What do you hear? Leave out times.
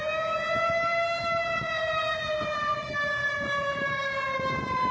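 Outdoor public warning siren wailing through two cycles.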